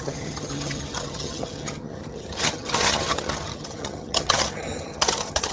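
Rustling and clicking of hands handling small objects close to the microphone: scattered clicks from about halfway in, coming faster near the end.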